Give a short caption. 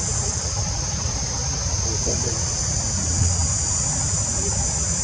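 A steady, high-pitched insect chorus that dips briefly now and then.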